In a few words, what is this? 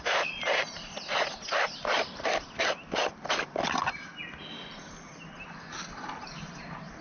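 fishing reel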